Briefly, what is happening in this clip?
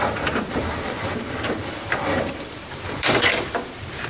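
Worm-drive hose clips on a rubber radiator hose being tightened with a flexible-shaft nut driver: small clicks and scraping of the driver on the clip screws, with rubbing of the hose as it is handled. Late on there is one sharp click, the loudest sound.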